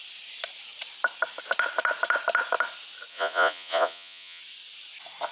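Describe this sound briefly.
Granite roller knocking down on a stone grinding slab to crush ginger and garlic.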